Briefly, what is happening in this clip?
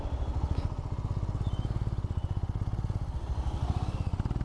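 Motorcycle engine running steadily while riding along, a continuous low drone with no pauses.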